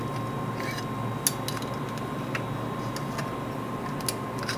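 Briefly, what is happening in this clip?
Scattered faint clicks and taps of small flex-cable connectors and a hand tool being worked on an opened MacBook Pro's logic board, as the cables are plugged back in. A steady faint hum runs underneath.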